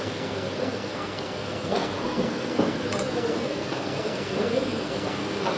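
Indistinct chatter of several people talking at once over a steady hiss, with a couple of faint clicks about two and three seconds in.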